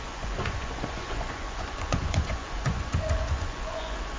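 Typing on a computer keyboard: a handful of separate keystrokes spread through, with a louder click near the end.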